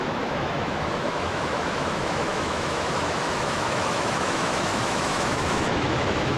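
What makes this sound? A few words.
river water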